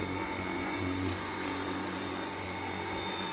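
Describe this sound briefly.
Dyson V7 cordless stick vacuum running steadily with its motorized brush head on carpet.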